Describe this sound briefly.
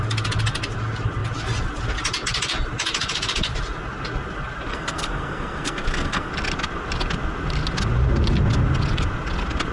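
Hand tools clicking and clinking on the metal hardware of a hybrid battery pack: a fast, uneven run of small metallic clicks.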